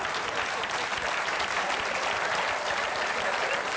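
Theatre audience applauding steadily, with laughter.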